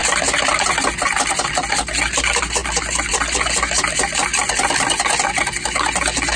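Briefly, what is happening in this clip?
Wire whisk beating eggs and sugar in a metal bowl: fast, rattling strokes of the wires against the bowl.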